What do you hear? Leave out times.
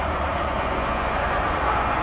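Grand Central HST diesel power car running steadily at idle while standing at the platform: an even engine hum with a constant low rumble underneath.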